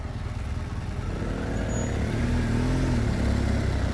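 2016 BMW R1200 GS Adventure's boxer-twin engine idling, then pulling away from a stop a little over a second in, its note rising and falling as it accelerates and grows louder.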